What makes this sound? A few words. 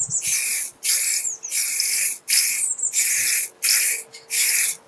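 spray can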